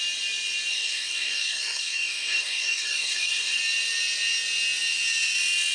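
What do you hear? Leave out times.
Small electric RC toy helicopters flying, their motors and rotors giving a steady high-pitched whine that wavers up and down in pitch as the throttle changes.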